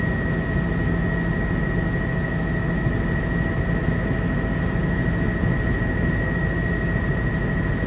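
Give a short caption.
Helicopter in cruising flight heard from inside the cabin: a steady drone of engine and rotors with a constant high whine over it.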